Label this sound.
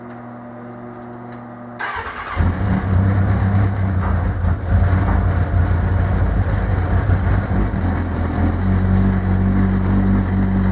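motorcycle engine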